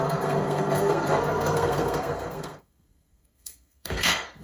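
Janome domestic sewing machine stitching a seam at steady speed for about three seconds, then stopping abruptly. After a short pause comes a click and a brief sharp sound as the work is taken out and the threads are dealt with.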